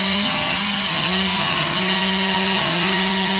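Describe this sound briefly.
Two-stroke chainsaw engine running at high revs, its pitch dipping briefly and recovering several times.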